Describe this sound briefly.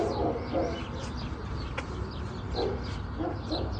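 Wild birds chirping in many short calls.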